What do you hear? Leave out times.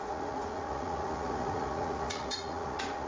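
Steel blowpipe rolled along the iron arms of a glassmaker's chair while the glass is shaped with hand tools: a continuous rattling clatter over a steady hum.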